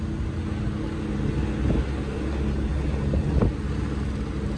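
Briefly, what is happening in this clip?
Heavy truck's diesel engine running steadily with a low drone, with road noise.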